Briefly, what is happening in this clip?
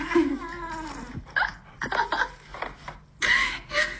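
Human laughter in many short repeated bursts.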